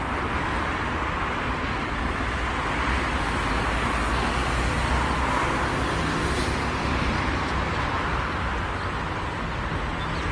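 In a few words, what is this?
ambient noise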